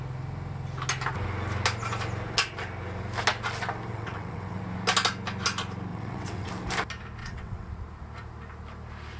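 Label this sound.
metal hardware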